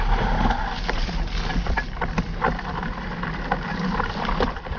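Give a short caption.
A mountain bike ridden along dirt singletrack: a steady rumble of wind on the camera microphone and tyres on the trail, with frequent sharp clicks and rattles throughout.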